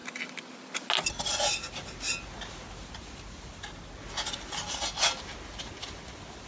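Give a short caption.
Small metal hardware (a bolt, nut and washers) clinking and scraping against a terracotta pot and wooden parts as they are fitted by hand through the pot's hole.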